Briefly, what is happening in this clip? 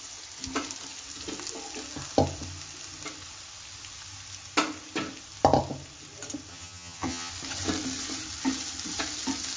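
Diced boiled tubers frying in oil in a nonstick kadai, stirred with a wooden spatula: a steady sizzle with scrapes and sharp knocks of the spatula against the pan.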